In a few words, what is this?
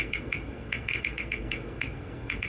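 keyboard typing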